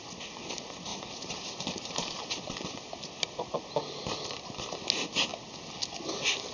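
A rooster and a yellow Labrador scuffling on bare dirt: a scatter of short clacks and scuffs, more of them in the second half.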